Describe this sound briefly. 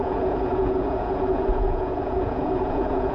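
Indesit washing machine on its 1200 rpm spin, heard from inside the drum.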